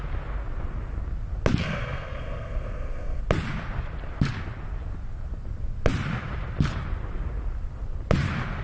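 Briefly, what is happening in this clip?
Weco Profi Line 8.9 firework battery firing shot after shot.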